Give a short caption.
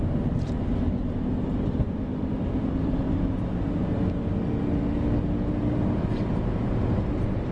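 Inside the cabin of a 2005 Honda Element 4x4, its four-cylinder engine pulls the car up through the gears to highway speed.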